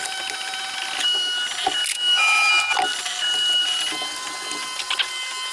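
Sharp clicks and knocks from hands handling a plastic monitor case and packing tape, over a steady high whine; the loudest knocks fall about two and a half seconds in and again about four and a half seconds in.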